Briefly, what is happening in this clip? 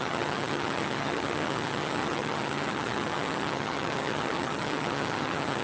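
Steady, even background hiss with no changes, from room noise or the recording itself.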